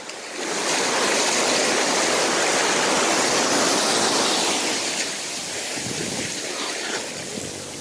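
Ocean surf: a wave washes up a sand beach in shallow water, its rush swelling about half a second in and fading over the last few seconds.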